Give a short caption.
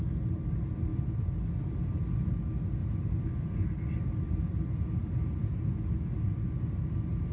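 Steady rumble of jet airliner cabin noise heard from a window seat on the landing approach: engines and rushing air over the lowered flaps, with a few faint steady hum tones above the rumble.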